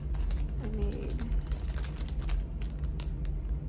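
Small clear plastic bags of carded earrings being handled, giving a quick, irregular run of small sharp clicks and crinkles that thins out near the end. A steady low hum runs underneath.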